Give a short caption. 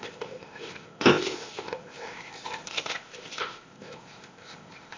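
Metal camping pots, pan and utensils being handled, with irregular clinks, knocks and scrapes.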